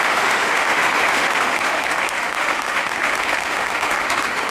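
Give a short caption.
Audience applauding.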